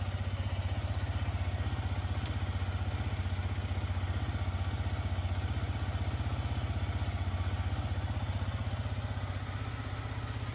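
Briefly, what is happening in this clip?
Yamaha MT-125's 125 cc single-cylinder four-stroke engine idling steadily.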